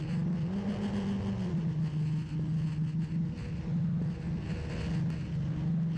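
Tow boat's engine running steadily at speed, with water rushing and splashing in the wake behind the stern.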